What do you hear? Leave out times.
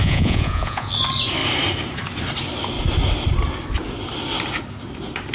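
Light metallic clinks, taps and knocks of gloved hands and a tool working on a motorcycle engine's water pump housing and a small coolant hose.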